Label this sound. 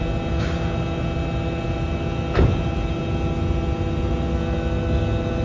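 garbage truck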